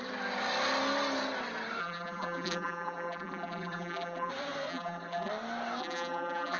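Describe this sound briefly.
Drift cars sliding through the corners, their engines revving up and down as the throttle is worked, with tyres squealing.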